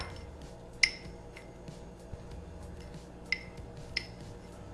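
Table knife clinking against a ceramic mug while spreading Nutella on a mug cake: a sharp knock right at the start, then about five light, short clinks at irregular intervals.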